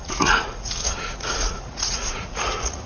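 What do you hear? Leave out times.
A person breathing hard in uneven puffs while walking, footsteps crunching on a trail of dry fallen leaves.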